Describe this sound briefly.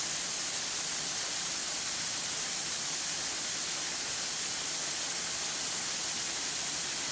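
Indoor garden waterfall, water falling over rocks and splashing into a pool with a steady, even rushing sound.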